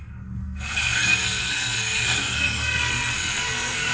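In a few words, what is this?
power tool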